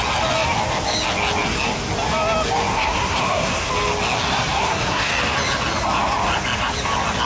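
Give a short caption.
A flock of American flamingos honking: many short calls overlapping.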